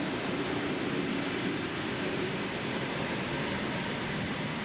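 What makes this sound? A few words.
electric train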